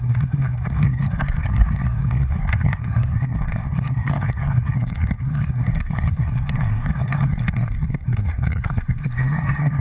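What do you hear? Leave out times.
Steady low rumble of a fast ride along a leaf-covered dirt trail, picked up by a camera mounted on the moving rider or machine. It is loud and continuous and barely changes.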